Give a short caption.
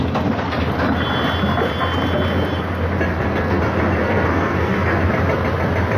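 Heavy diesel engines of hydraulic excavators running steadily with a constant low hum, with a few sharp knocks of rock being moved.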